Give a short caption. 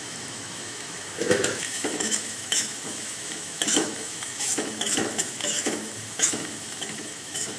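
Onion, spice and tomato masala frying in oil in a pan, sizzling, while a stirring utensil scrapes and knocks against the pan.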